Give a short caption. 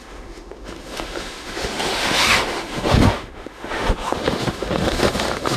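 A folding camp chair being handled, its fabric seat rustling and its metal frame knocking.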